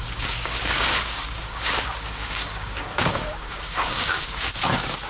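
A dog barking twice, about a second and a half apart.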